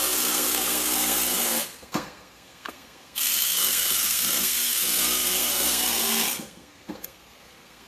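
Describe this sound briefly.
Cordless electric ratchet running bolts.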